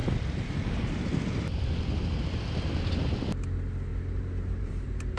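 A four-wheel drive driving along a sandy beach track: steady engine and tyre rumble, with wind rushing past the open driver's window that drops away about three and a half seconds in, leaving the steadier engine hum heard from the cabin.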